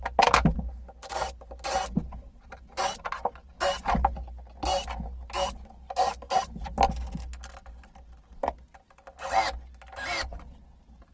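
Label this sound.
floor brushing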